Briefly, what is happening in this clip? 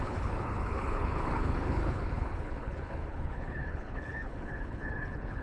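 Motorcycle riding at speed: steady wind rush over the camera's microphone with the engine running underneath.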